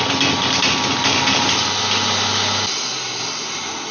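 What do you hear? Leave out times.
Electric meat grinder running with a steady motor hum while its auger crunches and crushes hard items fed into the hopper.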